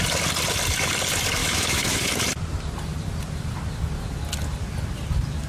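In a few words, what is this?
running water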